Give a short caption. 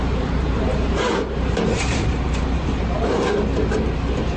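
A rag scrubbing and sloshing a metal compressor valve plate in a shallow tray of washing liquid.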